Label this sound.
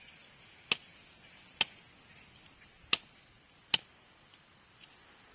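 machete chopping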